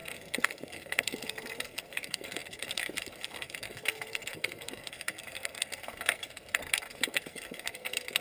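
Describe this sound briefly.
Underwater crackle of a rocky reef: a dense, irregular stream of sharp clicks from snapping shrimp. A few short, faint gliding tones come through now and then.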